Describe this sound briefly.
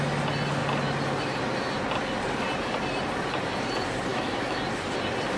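Inside a moving vehicle's cabin on a snowy road: steady road and engine noise.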